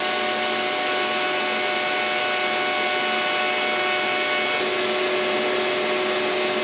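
DeWalt trim router on an Inventables X-Carve CNC machine cutting holes in plywood, running with a steady whine while the dust extractor draws through the hose on its dust boot. It starts suddenly just after the start and fades out near the end.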